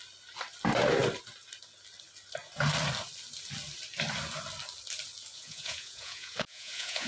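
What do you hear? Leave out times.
Wooden spatula stirring sliced mushrooms and scrambled egg in a stainless steel pot, with irregular scrapes and knocks against the pot over a frying sizzle.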